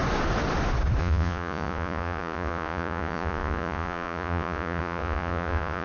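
Wind buffeting the microphone over a steady rushing outdoor hiss, with the low rumbles strongest in the first second and a half before easing.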